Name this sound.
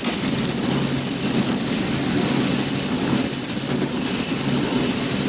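packing machine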